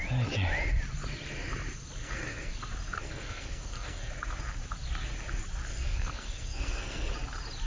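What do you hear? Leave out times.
A steady high-pitched chorus of insects in a tropical rice paddy, with faint scattered ticks and rustles.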